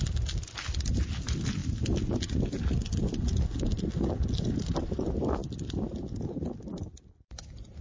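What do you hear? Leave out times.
A campfire of dry brush and sticks burning with scattered crackles, under loud rumbling wind noise on the microphone that rises and falls in gusts.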